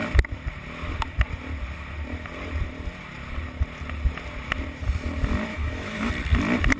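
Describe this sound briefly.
Motocross bike engine revving hard and backing off as it is ridden over a rough dirt track, with knocks from the bumps and wind rush.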